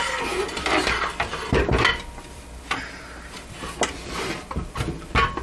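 Metal chassis of a vintage RF signal generator being handled and tipped on a workbench: scraping and rustling at first, then a few sharp metal knocks and clunks, loudest about one and a half seconds in and again near the end.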